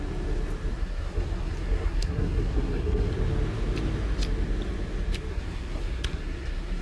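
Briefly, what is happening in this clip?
A metal spoon clinking against a glass plate as rice is scooped up, in sharp, scattered clicks, over a steady low rumble of road traffic.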